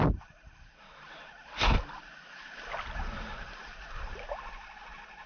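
A cast with a spinning rod: a quick swish as the lure is thrown, then a sharp splash of the lure landing in the water about two seconds later.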